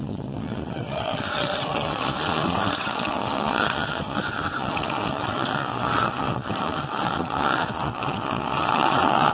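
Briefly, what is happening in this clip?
Wind rushing over the microphone of a camera on a moving bicycle.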